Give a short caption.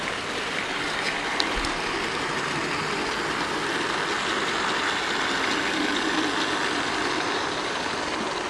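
Bachmann 00-scale model locomotive and Mk1 coaches running on sectional track: a steady whirring rush of the motor and wheels on the rails.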